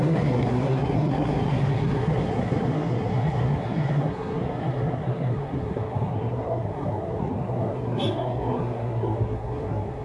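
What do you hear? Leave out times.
Street traffic: car and motorcycle engines running and passing over paved road.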